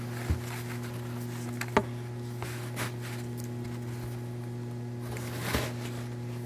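A steady low electrical hum, with three soft knocks under a second, a little over two seconds and about five and a half seconds in.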